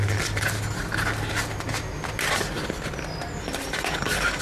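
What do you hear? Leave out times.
Irregular sharp clicks and taps with light rustling, the sounds of a smartphone, its box and its accessories being handled and set down.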